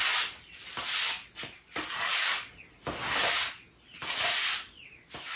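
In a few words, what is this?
swishing strokes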